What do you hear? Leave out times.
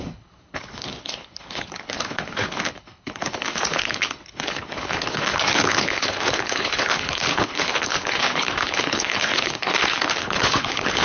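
Grey plastic mailer bag crinkling and rustling as it is handled and opened, with some tearing.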